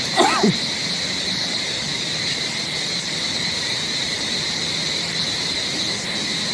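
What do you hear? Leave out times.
Steady, high-pitched drone of insects.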